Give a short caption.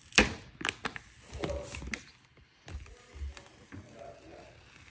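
Cut vinyl lettering on its clear plastic sheet being peeled and lifted off a sticky cutting mat.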